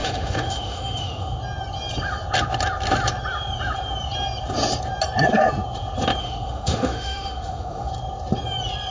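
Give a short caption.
Metal hand tools clicking and clattering on engine bolts and brackets in irregular runs.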